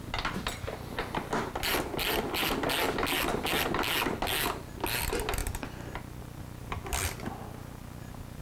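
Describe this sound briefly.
Hand socket ratchet wrench clicking in a run of quick back-and-forth strokes as bolts are run down and tightened.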